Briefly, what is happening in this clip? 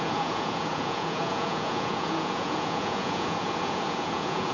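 Steady cabin noise inside a Boeing 757 on approach: engine and airflow roar heard from a window seat over the wing, even throughout, with a faint steady tone running through it.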